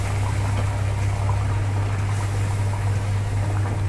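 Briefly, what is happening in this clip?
Warm water poured from a jug into hot, frying masala paste in a kadai and stirred in with a wooden spatula: a steady splashing hiss over a constant low hum.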